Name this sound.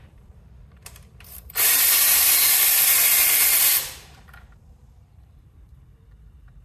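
power ratchet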